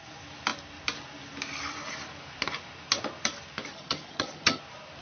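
Wooden spoon stirring sautéed bamboo shoots and shrimp in a hot wok, sizzling, with a dozen or so sharp clicks of the spoon against the pan. A little water goes into the pan partway through to let the shoots simmer and soften.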